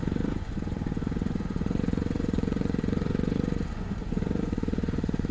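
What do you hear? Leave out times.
Yamaha WR250R's 250 cc single-cylinder four-stroke engine running under way on a dirt trail.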